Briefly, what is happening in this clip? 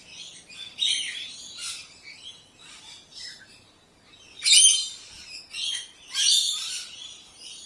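Rainbow lorikeets chattering.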